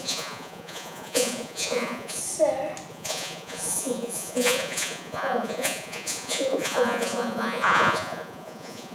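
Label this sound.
child voice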